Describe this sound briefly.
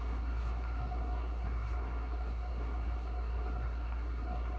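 A steady low hum with a faint, steady higher tone above it and no change in level.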